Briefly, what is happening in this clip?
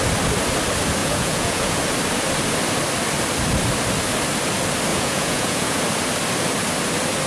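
Waterfall pouring down a rock face into a shallow, rocky pool: a steady, unbroken rush of water.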